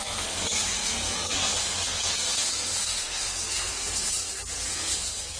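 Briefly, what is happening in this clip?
A train passing close by on the station tracks.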